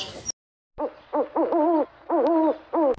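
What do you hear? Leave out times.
Calls of several different birds in quick succession, cut one after another.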